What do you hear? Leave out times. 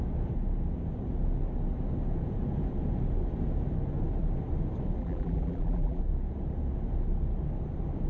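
Heavy diesel construction machinery running steadily: a continuous low engine rumble that holds an even level throughout.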